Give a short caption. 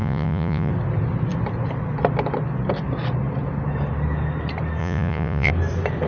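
Sharp metal clinks and taps of a wrench on a water pump's pipe fittings, a few at a time, over a steady low hum.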